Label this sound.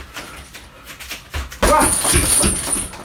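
heavy bag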